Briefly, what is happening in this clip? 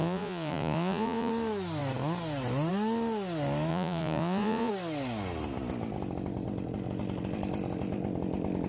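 Chainsaw engine idling.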